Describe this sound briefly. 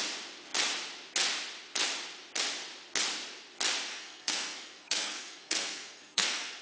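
Artificial lightning from a giant Van de Graaff generator striking a metal Faraday cage.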